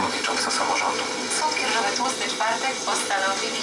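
Speech from an FM broadcast coming through the Unitra ZRK AT9115 receiver's speaker, mixed with hiss: a weak station still being brought in while the receiver's input trimmer is adjusted.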